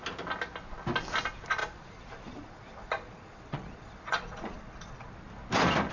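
Scattered light knocks and clicks of a man climbing into a pickup truck's bed and handling its metal rack, with one louder thump about five and a half seconds in.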